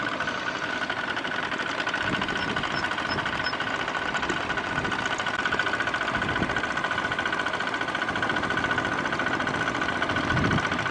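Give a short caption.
Two-wheel walking tractor's single-cylinder diesel engine running steadily under load while its steel cage wheels churn through flooded paddy mud.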